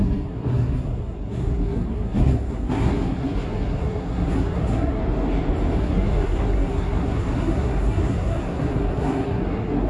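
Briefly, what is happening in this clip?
Moscow Metro Moskva-2019 train heard from inside the car as it pulls away.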